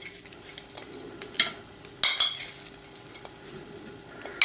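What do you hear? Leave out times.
Metal serving spoon clinking and scraping against white ceramic dishes while vegetables are spooned onto a plate: about five sharp clinks.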